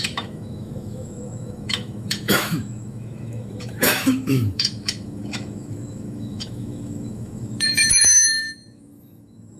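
Scattered sharp clicks and metallic knocks of hands and tools working on a motorcycle's cylinder head, the loudest around two and a half and three and a half seconds in. About seven and a half seconds in there is a brief bell-like metallic ring of under a second.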